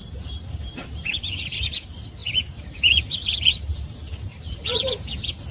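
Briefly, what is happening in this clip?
A flock of ducklings peeping: many short, high, thin calls overlapping without a break.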